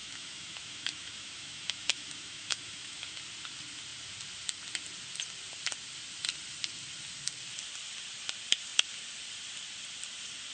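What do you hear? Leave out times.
Food frying in hot oil in a pan, a steady sizzle with frequent sharp spitting pops.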